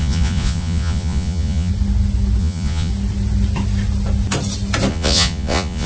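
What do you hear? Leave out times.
Steel spoon stirring and scraping onions and spices frying in oil in a nonstick pan, with many sharp clicks of spoon on pan over a low steady hum.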